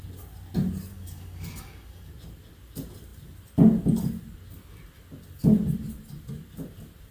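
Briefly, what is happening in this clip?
Wooden hammer shafts of a Steinway grand piano action being flexed up and down by hand to work their tight flange hinges loose.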